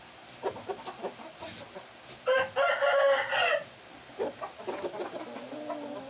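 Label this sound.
rooster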